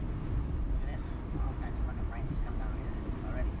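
Steady low rumble inside a moving car's cabin, with indistinct talk from the people in the car over it. The audio is played back a quarter faster than normal, so the voices sound raised in pitch.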